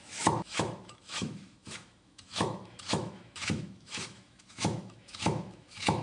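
Chinese cleaver slicing ginger on a wooden chopping board: a steady run of sharp knocks as the blade cuts through and strikes the board, about two a second.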